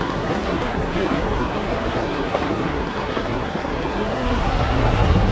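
Fast-flowing river water rushing steadily. About four seconds in, the sound turns suddenly into a deeper, louder rumble with wind buffeting the microphone.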